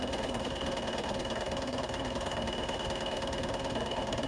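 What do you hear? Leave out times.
Steady mechanical whir with a constant hum and a thin high whine, unchanging throughout, with no distinct events.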